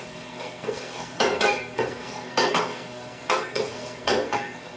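A metal utensil stirring a thick sauce in a cooking pan, scraping and clinking against the pan in pairs about once a second, each clink with a short metallic ring; the cornflour just added is being stirred in.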